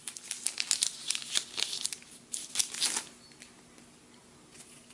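Hands handling a white paper envelope of merchandise cards: a run of rustles and crackles for about three seconds, fading out after that.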